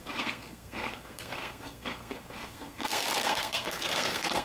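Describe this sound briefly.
Crunchy cauliflower potato chips being chewed, a run of small crackling crunches.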